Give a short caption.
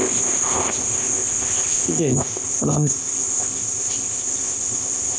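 Steady, high-pitched chorus of insects, faint, with a few short faint voices and light clicks scattered through it.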